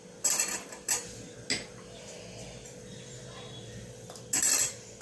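A plastic spoon knocking and scraping against a glass dish and a steel bowl as paste is scooped and added to batter: three short knocks in the first two seconds, then a louder brief clatter near the end.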